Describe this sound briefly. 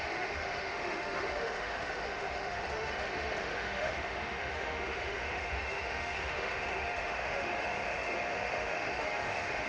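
A long model coal train, a string of about 90 hopper cars, rolling steadily along the track, with a crowd talking in the background.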